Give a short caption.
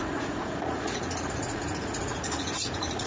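Lovebirds chirping: several short bursts of rapid, high-pitched chatter.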